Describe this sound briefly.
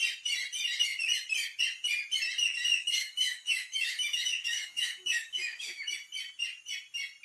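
Barred rails (sintar zebra) calling.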